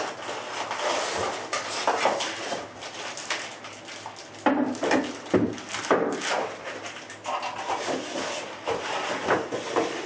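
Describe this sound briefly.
Unboxing handling noise: a long cardboard box and the clear plastic bag around an air rifle rustling, crinkling and knocking in irregular bursts as the rifle is lifted out.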